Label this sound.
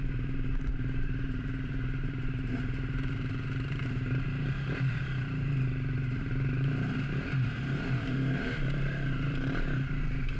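motorcycle engine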